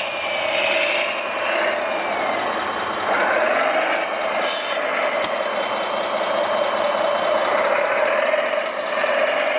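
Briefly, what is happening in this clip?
Radio-controlled construction models working: a steady motor whine with smaller whines rising and falling as the wheel loader and dump truck move.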